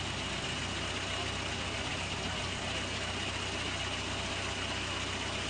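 Off-road 4x4's engine running steadily at low revs as the truck crawls over wet rock ledges.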